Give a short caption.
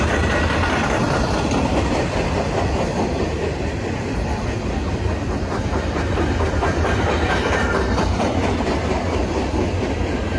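Empty intermodal well cars of a freight train rolling past: a steady low rumble of wheels on rail.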